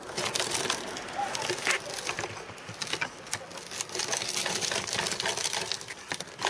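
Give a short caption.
Child's bicycle being ridden on pavement, heard from a camera mounted on the bike.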